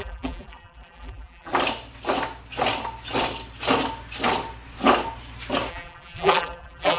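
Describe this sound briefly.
Salted chayote slices being tossed in a metal mixing bowl.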